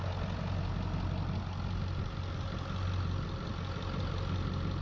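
Ford 7.3-litre Power Stroke turbo-diesel V8 idling steadily with diesel clatter, heard close in the open engine bay while the A/C runs on max.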